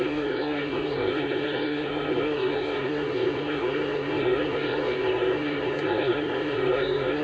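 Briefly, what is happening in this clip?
Steady electric hum of an aquarium pump running, with faint scattered ticks.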